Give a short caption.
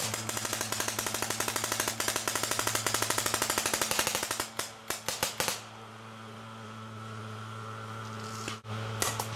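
Paintball markers firing many shots in rapid, irregular strings over a steady low hum.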